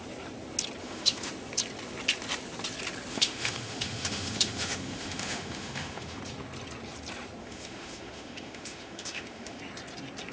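Ski poles planting and skis kicking on cold, hard-packed snow as a classic-technique cross-country skier strides past: sharp crisp clicks about two a second, thinning out after about five seconds.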